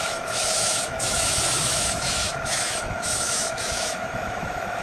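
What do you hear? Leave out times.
Sandpaper held by hand against a turned wooden piece spinning on a wood lathe: a loud, even hiss broken by short gaps as the paper lifts off, over the lathe motor's steady whine.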